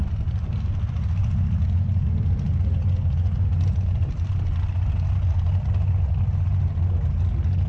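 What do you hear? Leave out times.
A vehicle engine idles with a steady low rumble.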